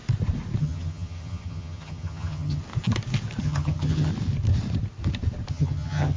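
A cat rubbing and bumping its head and body against the camera: a run of low rumbling thumps and fur rubbing on the microphone, loudest about four to five seconds in.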